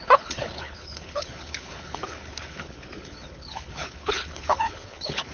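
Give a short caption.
Rabbit-hunting beagles giving short, high-pitched whines and yelps, scattered and irregular, over rustling and snapping brush.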